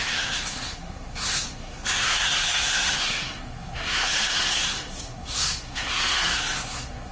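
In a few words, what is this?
RC truck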